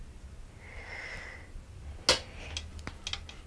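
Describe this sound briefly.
A plastic ketchup squeeze bottle squirting in a couple of short sputtering hisses.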